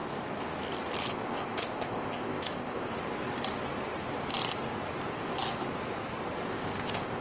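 Several faint, scattered clicks and scrapes of clear vinyl tubing being pushed and twisted onto the plastic outlet of a bilge pump, over a steady low hiss.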